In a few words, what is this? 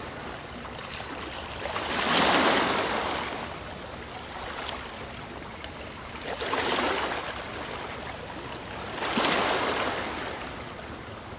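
paintbrush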